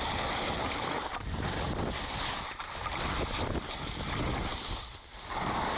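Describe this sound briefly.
Wind rushing over an action camera's microphone, mixed with skis carving and scraping through soft spring snow: a steady rushing noise that swells and dips through the turns.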